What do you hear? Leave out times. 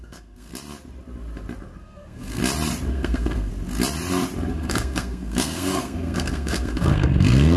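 BMW F30 320i's N20 turbocharged four-cylinder engine revved in the stationary car through an aftermarket stainless-steel full exhaust with its valves open in racing mode.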